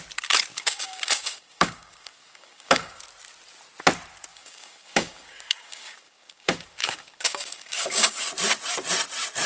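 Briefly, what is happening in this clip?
Dry wood being broken and split by hand.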